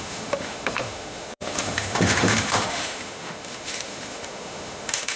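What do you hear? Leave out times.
Plastic clicks and rattles of a Lego brick model gun being handled, in scattered clusters.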